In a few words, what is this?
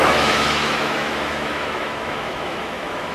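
vehicle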